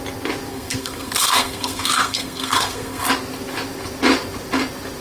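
Chewing and crunching a crispy fried onion pakora (lachha pakora): a series of sharp, crisp crunches, one every half second to second, as the fritter is bitten and chewed.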